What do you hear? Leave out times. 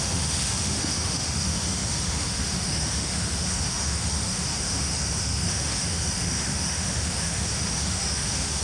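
Steady chorus of insects: a shrill, unbroken high-pitched drone over a low steady rumble.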